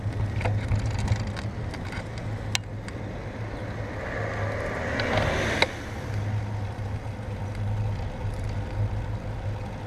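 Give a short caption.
Wind and road rumble picked up by a bicycle's handlebar-mounted camera while riding on tarmac: a steady low hum with scattered clicks from the bars.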